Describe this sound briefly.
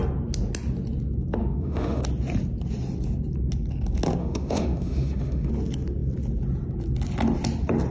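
A knife blade cutting and scraping along packing tape on a cardboard box, with tape tearing and the box knocking and scraping as it is handled and pried open. The sound comes as irregular sharp knocks and short scrapes over a steady low hum.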